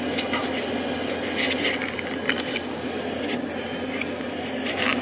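Steady background hiss and low hum, with a few faint short clicks and ticks, the most noticeable near the end.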